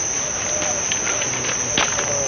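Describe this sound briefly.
A steady, high-pitched chorus of insects droning across the orchard.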